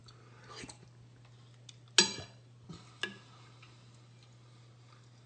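A metal spoon clicking against a ceramic soup bowl while scooping thick soup: a few light clinks, the loudest a bit over one and a half seconds in.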